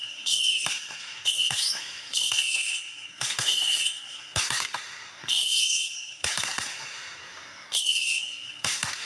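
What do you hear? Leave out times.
Black Cat Missiles Base, a 100-shot missile battery, firing shot after shot in quick succession: short whistles mixed with sharp cracks and bangs, with brief pauses between volleys.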